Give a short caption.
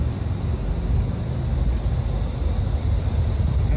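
Wind buffeting the microphone outdoors: a steady, uneven low rumble with a faint hiss above it.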